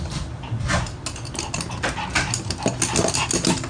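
Toy poodles' claws clicking and tapping on a hard glossy floor as they walk and trot about, a scatter of light ticks that comes quicker and louder near the end.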